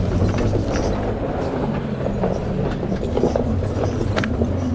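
Electric ATV creeping slowly over sand and gravel, its tyres crunching with a stream of small irregular clicks and rattles, over a steady low drone from a motorcycle engine running in the background.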